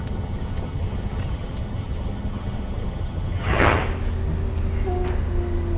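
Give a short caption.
Steady, high-pitched insect chorus, a constant drone that does not change.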